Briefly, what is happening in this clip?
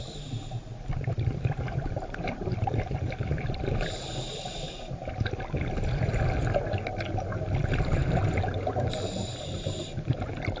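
Scuba diver breathing through a regulator, heard through an underwater camera housing.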